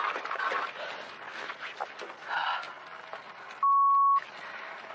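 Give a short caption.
Knocks and scraping of a heavy wooden window frame being carried down a ladder, with a man's short grunts and mutters of effort.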